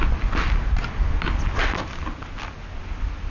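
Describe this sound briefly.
Tennis ball being hit against a practice wall: an irregular string of sharp pops from the ball leaving the racket strings, thuds off the wall and bounces on the asphalt court, with footsteps between shots.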